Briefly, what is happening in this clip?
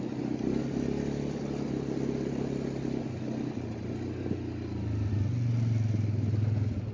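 Can-Am Outlander 400 ATV's single-cylinder four-stroke engine idling with an even putter.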